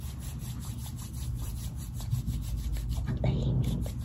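Palms rubbing hand sanitizer together, a quick, steady run of soft rubbing strokes.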